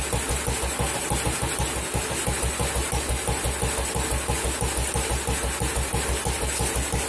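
Classic BSA motorcycle engine idling on its stand, a steady, even beat of exhaust pulses from the silencer.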